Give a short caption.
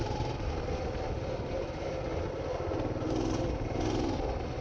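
A small engine running steadily under the moving camera, with wind rumble on the microphone.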